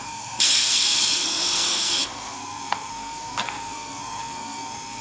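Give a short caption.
YX-AW60 ionized-air bottle washer blowing filtered air into glass perfume bottles set upside down on its nozzles.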